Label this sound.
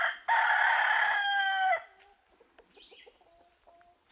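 rooster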